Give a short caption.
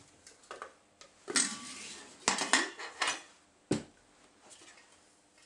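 Metal parts of a disassembled Stirling engine clinking, scraping and knocking as an aluminium cover plate and a stainless-steel cylinder are handled and set down on metal plates. The clatter comes in several bursts with quiet between them.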